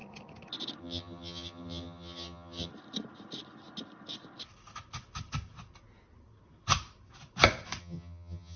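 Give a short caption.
Ceramic kitchen knife cutting a peeled apple on a wooden cutting board: crisp cuts through the apple flesh, with the blade knocking on the board.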